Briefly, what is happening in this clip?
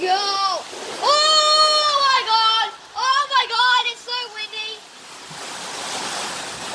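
Heavy rain pouring down and splashing steadily.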